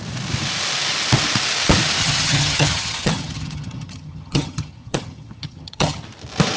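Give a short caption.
Professional display fireworks: aerial shells bursting in a rapid, irregular series of about a dozen sharp booms.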